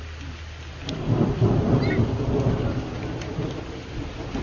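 A thunderclap rolls in about a second in, loudest for a second or so and then slowly fading, over steady rain.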